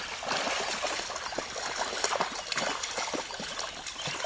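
Shallow lake water splashing and sloshing in many small, irregular splashes as a hooked fish thrashes at the surface and the angler wades beside it.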